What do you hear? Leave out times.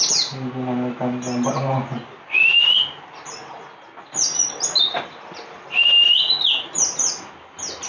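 Caged white-eyes (pleci) chirping and twittering: many quick high calls.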